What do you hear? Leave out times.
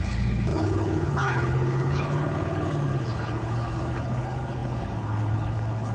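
Motor vehicle traffic.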